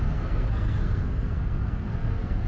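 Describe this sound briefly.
Steady road traffic noise from cars and motorbikes on a busy multi-lane city road, a continuous wash of engines and tyres with a heavy low rumble.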